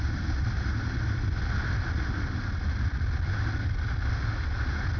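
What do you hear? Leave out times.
Yamaha Ténéré motorcycle under way: engine running beneath a steady rush of wind and road noise.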